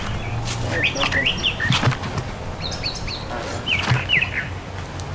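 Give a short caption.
A tyre being levered by hand over a steel wheel rim with a pry tool.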